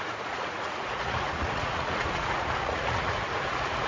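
Waterfall ambience: a steady, even rush of falling water, with a low rumble that grows a little about a second in.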